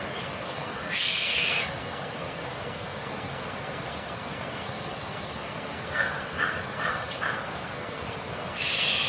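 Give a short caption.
Outdoor garden ambience: insects chirping in an even, repeating high pulse over a steady background hiss.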